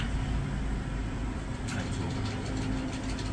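A steady low hum, with a few faint clicks over it.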